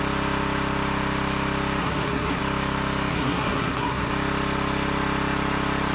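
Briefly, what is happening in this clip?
Gas-powered pressure washer's engine running steadily, with the hiss of the water jet spraying.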